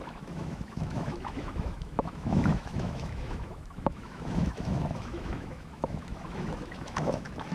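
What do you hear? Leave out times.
Kayak paddle strokes.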